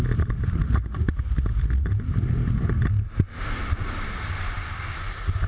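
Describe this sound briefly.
Jet ski running at speed, its engine note wavering up and down, over rushing water and wind buffeting the microphone. A few sharp thumps cut through.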